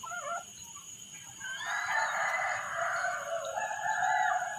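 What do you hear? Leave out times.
Chickens calling.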